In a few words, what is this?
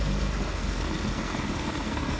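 outboard motor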